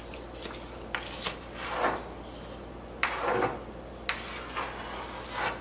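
Chalk scratching across a blackboard in four separate strokes, the longest about a second and a half, some with a thin high squeal.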